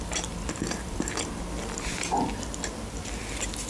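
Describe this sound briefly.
Close-miked chewing and mouth sounds of a person eating soft white cheese, with scattered small clicks.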